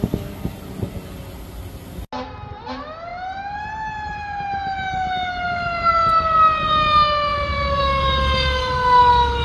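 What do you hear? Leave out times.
Fire engine sirens on passing apparatus, over a low engine rumble.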